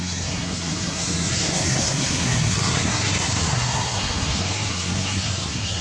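A motor vehicle engine running steadily: an even low hum with a hiss over it, swelling a little midway. A short click comes right at the start.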